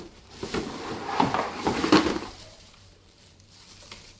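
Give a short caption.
Cardboard box being opened and its contents handled.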